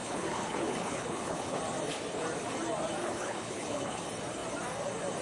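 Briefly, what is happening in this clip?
Bowling-alley din: distant crowd chatter over a steady rumble, with a couple of sharp clacks.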